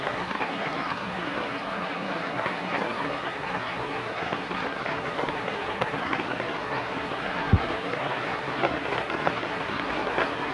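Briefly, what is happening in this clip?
Hiss and crackle of an old optical film soundtrack.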